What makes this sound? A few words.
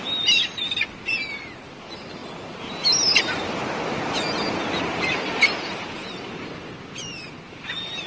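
waves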